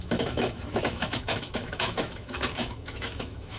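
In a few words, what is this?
woodworking clamps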